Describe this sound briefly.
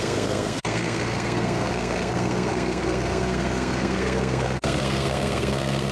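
Single-engine turbine helicopter running on the ground.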